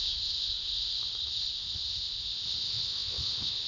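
Steady, high-pitched chorus of insects trilling without a break.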